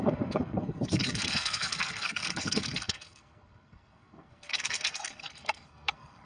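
Aerosol spray can of anti-corrosion coating being shaken, its mixing ball rattling, for about three seconds, then again briefly about four and a half seconds in, as the paint is mixed before spraying.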